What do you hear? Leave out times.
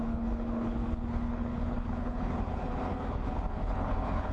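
BMW E30 race car's straight-six engine at racing speed.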